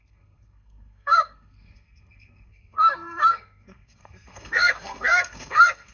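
Australian magpie giving short, harsh calls: one, then a pair, then three in quick succession.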